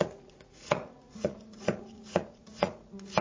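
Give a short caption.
Wide-bladed kitchen knife chopping garlic cloves on an end-grain wooden cutting board.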